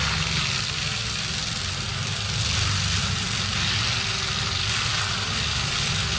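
BRON tracked forestry mulcher running steadily: a constant engine drone under a continuous high hiss.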